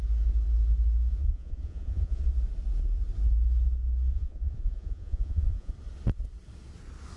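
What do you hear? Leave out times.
Wind buffeting the microphone of a vehicle driving through floodwater, over the vehicle's low rumble.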